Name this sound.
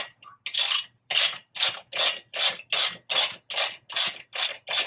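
ratchet wrench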